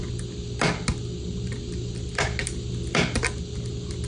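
Cardstock and a clear acetate strip being handled and pressed together by hand: a few sharp crackling clicks, three of them standing out, with fainter ticks between.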